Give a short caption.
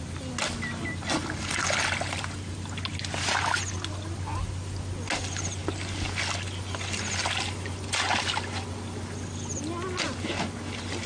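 Muddy water splashing and sloshing as someone wades and works the mud of a shallow ditch pool, with a few sharp clicks and a steady low hum.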